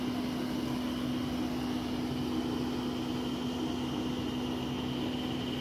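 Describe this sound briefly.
Self-loading concrete mixer's diesel engine running steadily as the machine drives slowly through shallow water, with a steady low hum and a high whine.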